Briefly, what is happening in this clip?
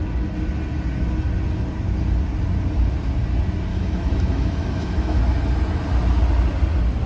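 Steady low rumble of a stationary car idling, heard from inside its cabin.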